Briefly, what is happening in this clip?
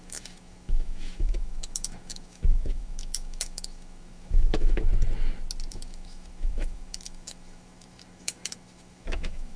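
Small plastic Lego pieces clicking and snapping as they are pressed together by hand, in irregular light clicks, with short bursts of pieces rattling and sliding across the desk.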